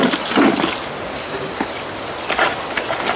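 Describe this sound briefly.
Tap water running into a plastic bucket while potatoes are washed in it by hand, with bursts of knocking and rubbing as they are scrubbed and turned in the water.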